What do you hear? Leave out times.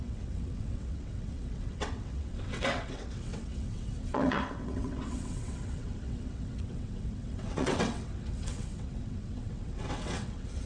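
Bench chisel paring wood inside a routed mortise in a board, squaring off the slot's rounded end.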